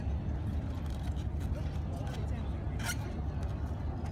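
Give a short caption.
Open-air street ambience.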